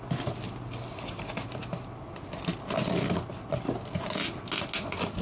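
Parcel tape being torn and peeled off a cardboard package: a run of crackling rips in the second half, after a quieter start.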